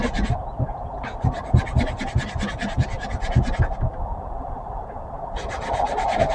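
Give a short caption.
A sanding block rubbing rapidly back and forth over the tip of a wooden dowel, taking the sharpness off and lengthening the point of a homemade tapestry needle.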